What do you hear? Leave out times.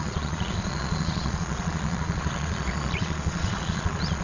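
Countryside ambience: birds chirping with short, high calls scattered throughout, over a steady high insect drone and a steady low rumble.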